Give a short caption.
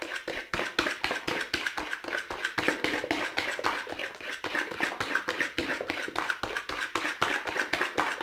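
Metal fork beating a liquid egg, sugar and oil mixture in a plastic bowl: a few taps.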